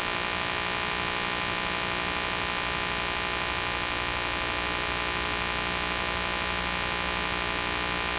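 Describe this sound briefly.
Steady electrical hum with hiss and no other sound: the noise floor of a silent film transfer, with no game sound.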